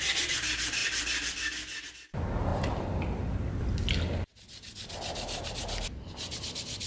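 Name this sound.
rubbing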